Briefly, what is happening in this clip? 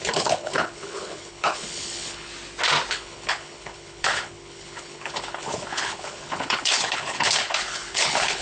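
Hard clear plastic BlenderBottle GoStak storage containers and pill boxes being handled, with many irregular clicks, knocks and short scrapes of plastic on plastic over a faint steady hum.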